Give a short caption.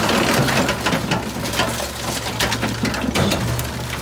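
McNeilus rear-loader garbage truck idling with scattered knocks and thuds as bulky furniture goes into the hopper.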